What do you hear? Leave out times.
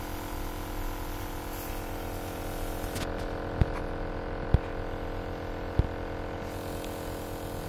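Steady electric motor hum with a buzzy edge, with a few light clicks of a plastic ampoule being handled.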